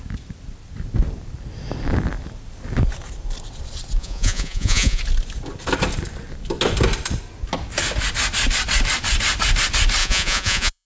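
Hand sanding of dried Bondo body filler on a steel door with coarse-grit sandpaper. Irregular rubbing strokes give way, about seven and a half seconds in, to quick, even back-and-forth strokes, about six or seven a second, which stop abruptly near the end.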